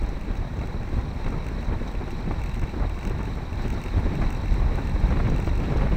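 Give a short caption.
Steady wind buffeting the microphone of a camera riding on a moving bicycle, a deep rushing noise.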